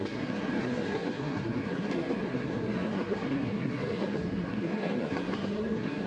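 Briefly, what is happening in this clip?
Double-stack intermodal freight train's well cars rolling past at a grade crossing: a steady, loud rumble of steel wheels on rail with clickety-clack over the joints. A steady high-pitched ringing tone sits over it throughout.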